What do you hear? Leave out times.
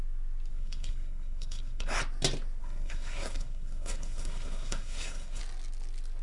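Packaging on a sealed trading-card box being torn and crinkled as the box is opened.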